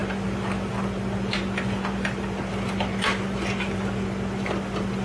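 Light, scattered clicks of small rotary-tool bits being handled in a clear plastic storage case, a few per second at most, with one sharper click about three seconds in. A steady low hum runs underneath.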